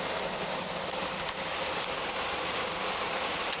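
Steady engine and road noise heard from inside a moving coach, with a faint low hum and two faint clicks about one and two seconds in.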